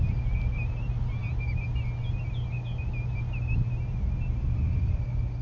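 A flock of birds calling in a continuous wavering chorus of high whistles, with a few sharper chirps, over a steady low rumble.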